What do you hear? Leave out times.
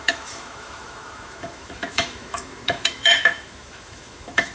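Wooden chopsticks knocking and scraping against the inside of a glass jar while fishing out a piece of vinegar mother: irregular light taps and clinks.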